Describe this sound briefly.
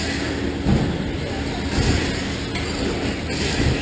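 A pack of Traxxas Slash electric RC short-course trucks racing on a dirt track, with the steady whine of their motors and tyres running over the dirt.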